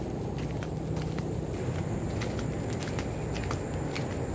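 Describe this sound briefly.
Footsteps walking along a dirt trail, with scattered sharp crackles and clicks over a steady low rumble.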